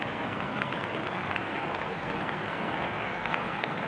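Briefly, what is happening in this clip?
Soft, steady rush of running creek water and falling rain, with faint scattered drop ticks.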